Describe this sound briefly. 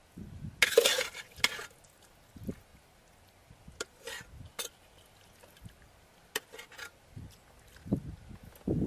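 Metal spoon scraping and clinking against a bowl of fish soup as it is stirred and scooped.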